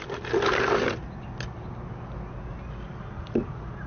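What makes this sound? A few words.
ice cubes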